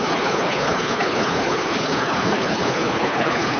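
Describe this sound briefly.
LDPE film washing line running: machinery and washing water making a steady, loud, even rushing noise that never changes.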